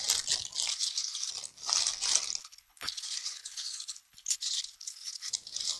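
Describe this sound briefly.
Irregular scratching, rustling and clicking handling sounds.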